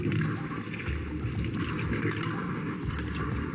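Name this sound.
water tap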